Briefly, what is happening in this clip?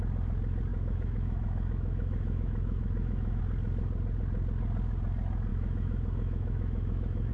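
Motor boat's engine running steadily under way, loud and unbroken, with water rushing past the hull.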